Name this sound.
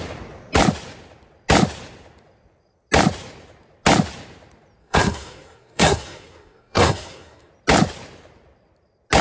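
gunshots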